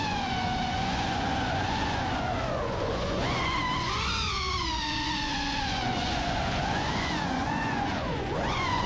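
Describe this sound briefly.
5-inch FPV freestyle quadcopter's brushless motors and propellers whining.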